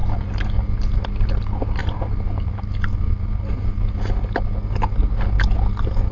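Close-up mouth sounds of a person biting grilled chicken satay off a bamboo skewer and chewing it, with small irregular wet clicks, over a steady low hum.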